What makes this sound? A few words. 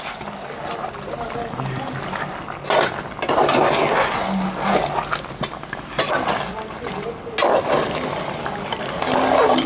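stirring spoon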